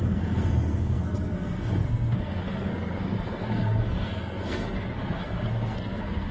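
Tohatsu outboard motor idling with a steady low hum.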